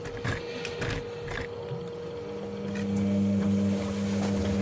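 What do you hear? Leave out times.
Logik L612WM13 front-loading washing machine between stages of a cycle.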